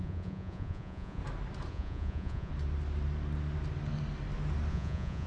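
City street traffic: a motor vehicle engine running close by with a steady low hum over the traffic noise, growing louder about one and a half to two and a half seconds in.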